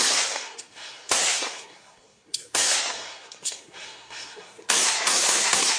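Handgun fire in rapid strings: four bursts of quick pistol shots, each string about a second long, with short pauses between them.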